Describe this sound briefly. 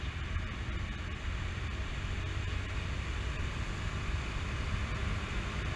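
Honda CB motorcycle running at a steady cruising speed, heard from the rider's seat as an engine drone mixed with heavy wind rush on the microphone.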